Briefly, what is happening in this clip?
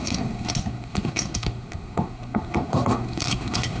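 Small hex driver tightening the servo mounting screws on an RC car's radio tray, drawing the rubber servo grommets down.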